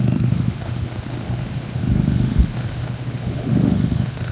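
A drowsy domestic cat purring softly. The purr swells and fades with its breathing, three times, about a second and a half apart.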